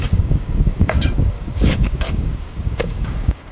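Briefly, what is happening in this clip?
Steel trowel scraping and tapping against sandstone edging stones while packing stiff sand-and-cement mortar: about six short, sharp scrapes and clicks, one ringing briefly.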